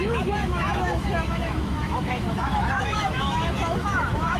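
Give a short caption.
Indistinct talk of several people at once, over the steady low rumble of emergency vehicles idling.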